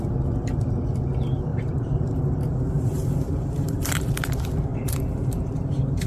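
Rod and reel being worked while playing a hooked, heavy catch: a steady low rumble with scattered light clicks, and a brighter cluster of clicks about four seconds in.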